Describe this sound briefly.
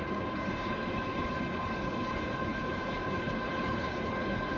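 Steady drone of the cruise ferry Silja Symphony's machinery as she starts to pull away from the quay: an even rumble under a constant hum of several high steady tones.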